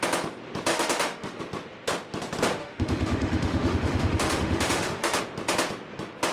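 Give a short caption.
Many machine guns firing at once from a firing line: dense, overlapping bursts of fully automatic fire with no break.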